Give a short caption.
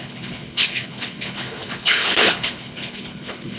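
Cardboard shipping carton being opened by hand: irregular scraping, rustling and tearing of cardboard and packing tape.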